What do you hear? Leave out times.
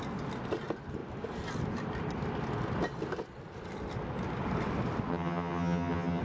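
Steady city traffic noise: a continuous road rumble with running vehicle engines.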